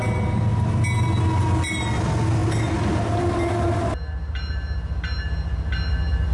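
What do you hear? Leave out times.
CSX diesel freight locomotives passing at speed, sounding their air horns in long and short blasts over a deep engine and wheel rumble. Several short clips are cut together, so the horn chord changes suddenly a few times.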